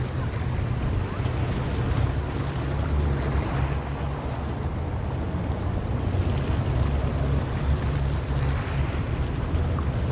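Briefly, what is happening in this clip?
Wind blowing over the microphone in gusts.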